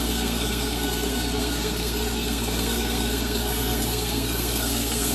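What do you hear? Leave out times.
Truck-mounted borewell drilling rig running steadily while drilling, its engine giving a constant drone.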